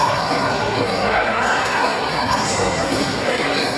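Basketball dribbled on a hardwood court, with short high squeaks of shoes and the steady chatter of a crowd in a large sports hall.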